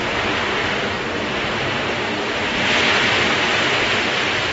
Daren St., Tamsui Dist., New Taipei City - typhoon
typhoon, wind
Zoom H2n MS+XY
New Taipei City, Taiwan, 28 September 2015